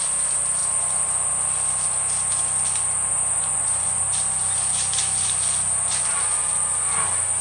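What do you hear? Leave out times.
Steady high-pitched insect chorus, an unbroken shrill drone of forest crickets or cicadas.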